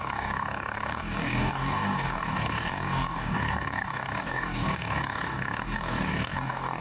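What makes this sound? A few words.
model aircraft engine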